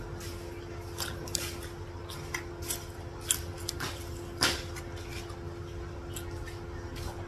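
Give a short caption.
Close-miked chewing and wet mouth sounds of someone eating chicken and beef satay and rice cakes, with sharp little clicks scattered throughout. A steady low hum runs underneath.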